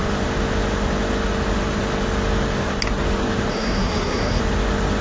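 Steady background hiss with a faint low hum, the mic's room tone between narrated lines. A single sharp click about two and a half seconds in, a computer mouse click opening another image.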